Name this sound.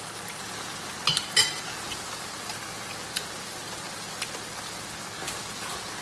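spatula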